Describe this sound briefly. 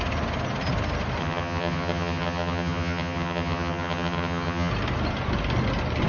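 Tanks' engines running and their steel tracks clattering in a steady, continuous mechanical din.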